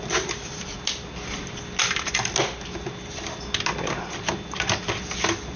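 Plastic clicks and taps of a camera battery being handled and seated in a Canon BG-E9 battery grip's magazine tray. There is a sharp click about a second in, two louder ones about two seconds in, then lighter scattered taps.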